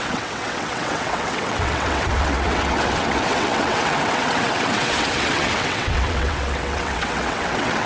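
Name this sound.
ocean waves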